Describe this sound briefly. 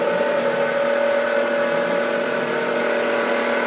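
Rosa vertical milling machine's spindle drive running steadily at a high setting of its variable-speed drive, a mechanical whir with several steady tones.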